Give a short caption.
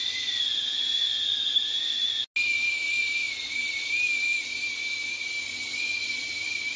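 Whistle indicator of a Wonderchef stainless-steel double-walled milk boiler sounding loudly and continuously as the water between its walls boils.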